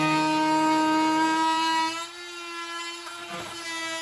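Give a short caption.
Oscillating multi-tool running and cutting into the wooden edge of a countertop sink cutout. It holds a steady high hum whose pitch dips each time the blade bites and comes back up between cuts.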